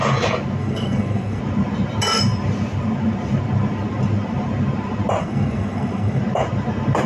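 Kitchen dishes and utensils clinking and knocking on a counter: a quick run of small knocks at the start, one ringing clink about two seconds in, then a few single knocks near the end, over a steady low hum.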